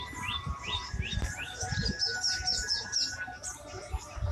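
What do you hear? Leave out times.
Small birds chirping in quick runs of short, falling chirps, over low thumps and rumble.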